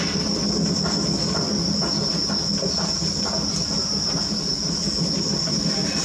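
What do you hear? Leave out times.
Potter's wheel turning steadily under a large clay jar being thrown by hand, with a steady low hum and a constant high-pitched whine, and faint scattered clicks.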